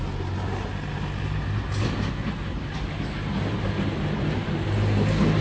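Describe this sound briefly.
Small motorbike engine running at a steady speed, with road noise.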